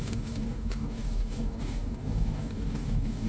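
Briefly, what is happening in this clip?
Engine and road noise heard from inside a moving car, a steady low rumble with scattered light clicks.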